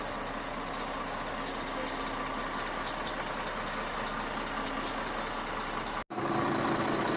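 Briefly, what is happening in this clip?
Heavy diesel truck engine idling with a steady hum.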